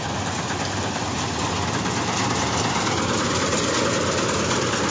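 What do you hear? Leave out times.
Gurdial 651 combine harvester's diesel engine and threshing machinery running in a loud, steady din while cutting soybean.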